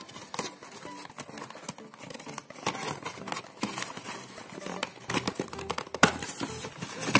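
Cardboard watch box and its card liner being handled: rustling and scraping with many irregular small clicks and knocks of card against card and fingers.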